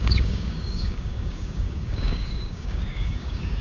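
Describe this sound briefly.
Wild songbirds chirping and trilling in short phrases over a steady low outdoor rumble.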